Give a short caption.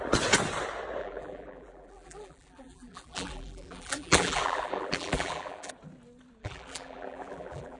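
Two shotgun shots at trap targets.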